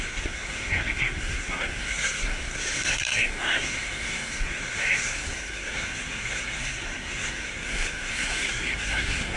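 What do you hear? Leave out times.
Small motorboat running fast through choppy sea.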